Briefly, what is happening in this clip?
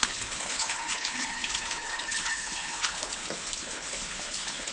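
Steady hiss of running and dripping water, with many small drips and taps scattered through it.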